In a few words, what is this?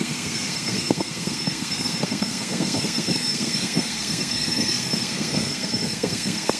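aircraft engine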